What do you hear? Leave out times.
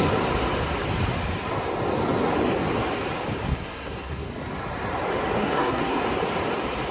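Ocean surf.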